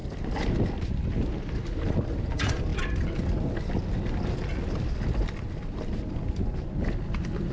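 Wind buffeting the action-camera microphone while a mountain bike rolls over a rocky trail, with a dense low rumble and frequent short knocks and rattles from the bike; one sharper rattle comes about two and a half seconds in.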